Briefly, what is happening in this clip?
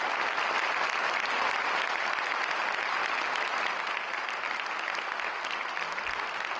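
A large audience applauding, dense clapping that slowly tapers off.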